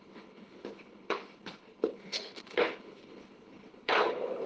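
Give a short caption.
Irregular light taps and knocks on a hardwood floor from a toddler's steps and hands and a small ball.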